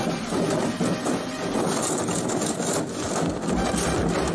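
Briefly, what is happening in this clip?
Soft copper refrigeration tubing clinking, rattling and scraping against itself and the board as coiled loops are fed through a flat spiral evaporator coil: a dense, continuous run of small metallic clicks.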